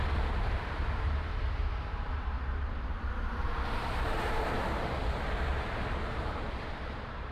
cologne, brück/refrath, traffic on highway a4
soundmap nrw: social ambiences/ listen to the people in & outdoor topographic field recordings